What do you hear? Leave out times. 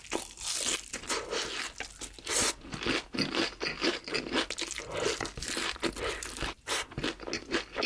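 Close-miked crunching and chewing of crispy, sweet-glazed fried chicken, a steady run of sharp crunches.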